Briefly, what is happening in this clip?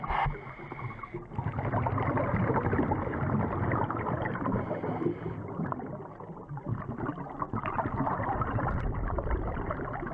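Muffled underwater noise through a camera housing on a scuba dive.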